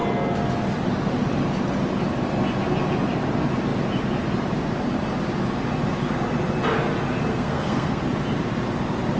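Steady low engine drone, with a brief louder sound right at the start.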